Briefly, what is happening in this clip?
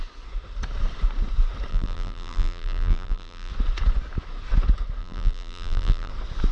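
Water splashing and lapping around a stand-up paddleboard as it is paddled over small swells, with wind buffeting the microphone in irregular low gusts.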